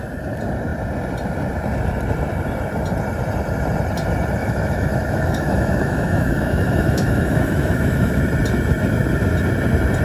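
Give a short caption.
Gas burner flame running under a charcoal chimney starter to light the charcoal.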